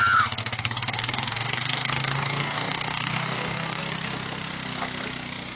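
ATV engine running as it tows a sled through snow, revving up about a second in and then holding a steady pace. A brief high-pitched voice is heard right at the start.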